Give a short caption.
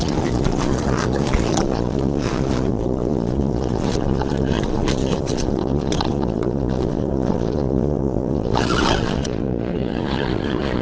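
Wind buffeting the microphone over water lapping against a plastic kayak hull.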